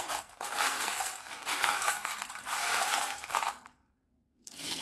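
Small charms, beads and shells rattling in a metal bowl and clattering out onto tarot cards as they are poured. It is a continuous dense rattle for nearly four seconds, then a short second clatter near the end.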